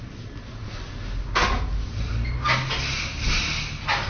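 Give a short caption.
Supermarket ambience: a steady low hum with scattered knocks and clatters.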